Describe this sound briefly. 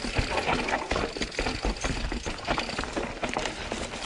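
Mountain bike descending a rough trail: tyres rolling over dirt and rock with a constant, irregular rattle and knocking from the bike over bumps, and wind on the microphone.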